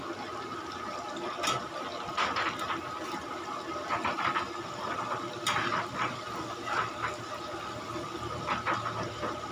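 Chicken pieces deep-frying in a wok of hot oil, a steady sizzle, in their second frying. A metal ladle clinks against the wok about ten times as the pieces are stirred.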